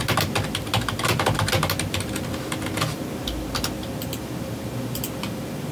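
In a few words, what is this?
clicking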